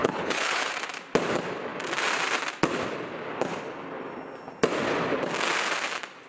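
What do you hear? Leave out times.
Kimbolton Fireworks 'Warlord' 19-shot, 30 mm fireworks cake firing its sequence.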